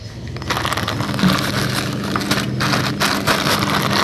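Close rustling and crackling starting about half a second in, as of the phone being handled and shifted on the cloth-covered table.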